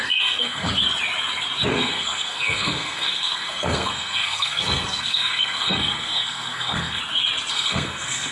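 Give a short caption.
Small birds chirping and twittering in short, quick calls.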